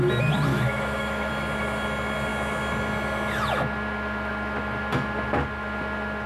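CNC milling machine running with its spindle and end mill turning, a steady hum with several held tones. A rough rumble comes in the first second while the end mill is in the aluminium block. A whine rises in pitch, holds, then falls away about three and a half seconds in, and two sharp clicks follow near the end.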